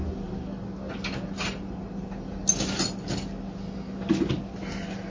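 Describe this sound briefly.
A series of light clicks and clinks from small tools being handled on a workbench, over a steady low hum.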